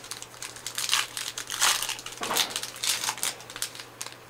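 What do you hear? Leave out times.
Plastic wrapper of a Panini Prizm trading-card pack being torn open and crinkled.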